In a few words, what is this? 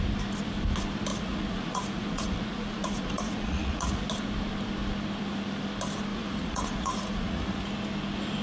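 mixing bowl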